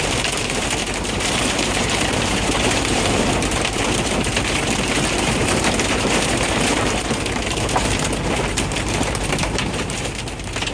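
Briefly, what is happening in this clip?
Heavy rain and hail pelting a truck cab's roof and windshield: a dense, steady hiss crowded with small hits, over the steady low hum of the idling truck engine.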